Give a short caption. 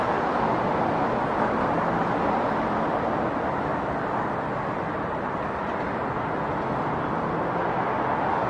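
Steady city traffic noise: a constant wash of vehicle sound with a faint low engine hum beneath it.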